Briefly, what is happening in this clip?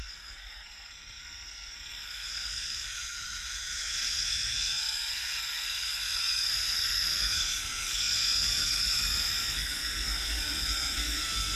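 Zip line trolley pulleys whirring along the steel cable: a steady whine and hiss that grows louder, with a single tone rising in pitch as the rider gathers speed. Wind rumbles on the helmet camera's microphone.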